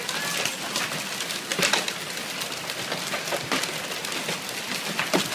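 Marble-sized hail pelting a wooden deck and the ground: a steady hiss of falling hail and rain with many sharp clicks of individual stones striking.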